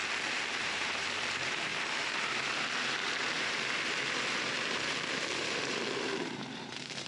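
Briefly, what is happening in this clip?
White wine poured into a hot hōraku clay pot of seafood, sizzling and hissing loudly as it flashes to steam to steam the seafood.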